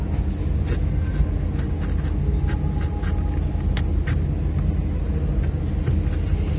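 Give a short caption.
Utility knife blade scoring along a paper template on a BMW 3 Series dashboard: a run of short, irregular scratches as the blade cuts along the outline, over a steady low hum.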